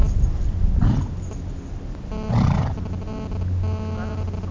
Valdidentro SO, Italia - mule-phone